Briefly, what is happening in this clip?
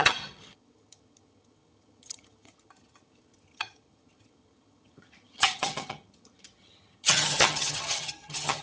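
Metal tongs clinking and scraping against a stainless steel pot and a ceramic plate in a series of separate clicks, as cooked pieces are lifted out and set down.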